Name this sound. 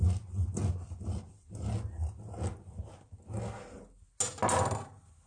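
bread knife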